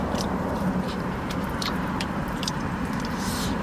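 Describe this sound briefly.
A person eating a sauced chicken wing: scattered wet clicks and smacks of biting and chewing, heard over a steady low hum.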